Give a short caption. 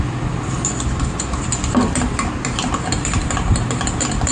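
A spoon rapidly beating coffee for foam in a stainless steel tumbler, clinking fast against the metal in two long runs with a short pause between.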